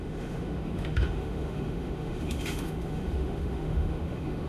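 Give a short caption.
Blended guajillo chile sauce being strained through a metal mesh sieve, a spoon working the wet purée and liquid dripping into a plastic bowl below.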